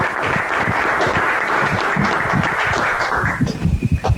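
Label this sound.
applause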